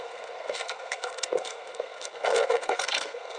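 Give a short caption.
Irregular light clicks, taps and scrapes of a hobby knife, thin wire and a small circuit board being handled on a paper-covered bench, some sharper and louder than others.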